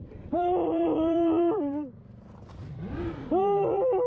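A man groaning and crying out in pain after a motorcycle crash: long, loud drawn-out groans, each rising at the start and falling away at the end, one fading just after the start, then one lasting about a second and a half, and another starting about three and a half seconds in.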